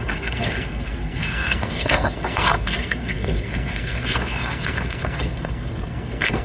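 A glossy paper CD booklet being unfolded and handled: soft paper rustling with a few short, sharp snaps, the loudest a little over one and a half seconds in.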